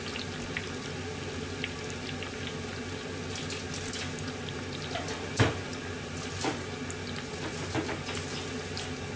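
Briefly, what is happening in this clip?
Breaded cutlets deep-frying in hot oil in an iron pan.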